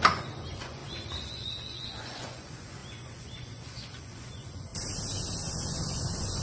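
Outdoor ambience: a sharp click under half a second in, faint bird chirps, then a steady high insect drone that sets in abruptly about four and a half seconds in.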